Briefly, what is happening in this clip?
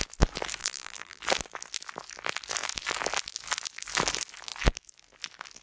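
Popping candy sprinkled onto soap foam right at the microphone, crackling with a dense run of sharp pops and clicks, a few louder snaps among them.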